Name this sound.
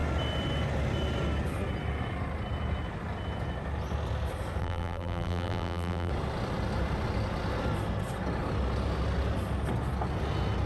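truck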